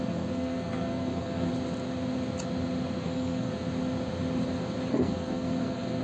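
Steady room hum with a faint electrical drone, with a light click about two and a half seconds in and a brief soft handling sound a little later as the motherboard is turned over.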